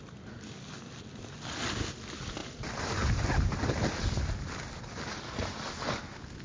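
Crinkling and rustling of a thin silver foil sheet and a plastic tarp being unfolded and spread over the shelter floor, loudest through the middle, with a brief low rumble about three and a half seconds in.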